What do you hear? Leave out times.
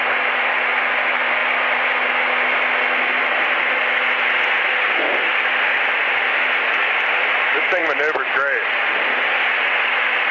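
Steady hiss of engine and wind noise in the airplane's cockpit, heard through an open intercom microphone with a thin, radio-like sound and a low steady hum underneath. The mic is keyed open, which the passenger takes to be her finger held on the talk button on the stick.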